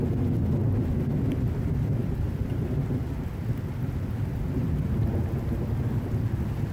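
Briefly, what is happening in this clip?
Thunder rumbling over steady rain.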